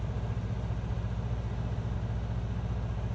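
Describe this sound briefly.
Single-engine light aircraft's propeller engine droning steadily, heard in the cockpit on approach to land.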